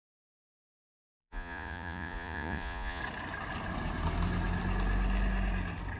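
Car engine running as a Mercedes-Benz W123 diesel sedan drives off. The sound cuts in suddenly about one and a half seconds in, and a low steady drone swells from about four to six seconds in.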